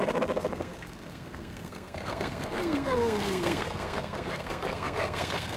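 A cormorant's rapid guttural croak in the first second, then two long falling calls a little past the middle, with water trickling.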